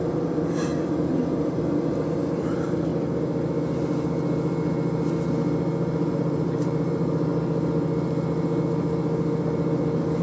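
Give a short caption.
Ride noise inside a KiHa 40 diesel railcar at about 38 km/h: the diesel engine's steady drone over the rumble of wheels on rail.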